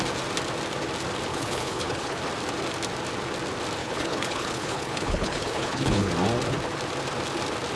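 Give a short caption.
Steady rain on a car's windshield and roof, heard from inside the car.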